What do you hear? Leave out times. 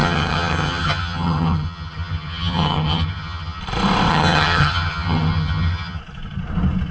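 Bajaj Pulsar NS200 single-cylinder engine running under throttle on a rough dirt trail, its revs rising and falling as the rider works over the rocks.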